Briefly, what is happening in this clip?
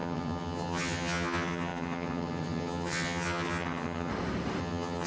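Silo corrugated sheet roll forming machine running.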